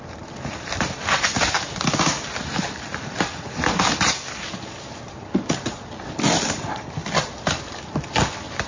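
Gift packaging being handled and unwrapped: irregular rustling and crinkling of wrapping with sharp knocks and clicks of boxes being moved.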